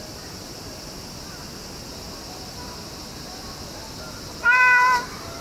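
A single drawn-out animal call of steady pitch, about half a second long, near the end, over a faint steady high hiss.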